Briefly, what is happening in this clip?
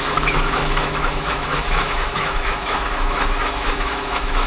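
Steam-hauled excursion train behind 'D' class 4-4-0 locomotive No. 31577 running away into the distance, its wheels clicking faintly over the rail joints. A steady distant aircraft drone sounds underneath.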